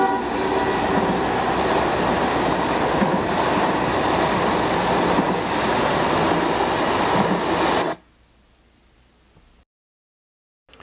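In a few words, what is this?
steam whistle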